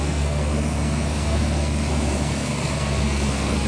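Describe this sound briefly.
Single-engine propeller airplane's piston engine and propeller running steadily in flight, a loud drone heard from inside the cockpit.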